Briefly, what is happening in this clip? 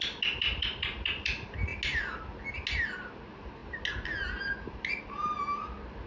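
Pet parrot chirping and whistling.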